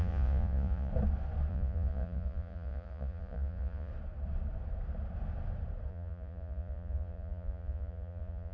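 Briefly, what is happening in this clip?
Wind rushing over the microphone of a camera on a hang glider's wing in flight.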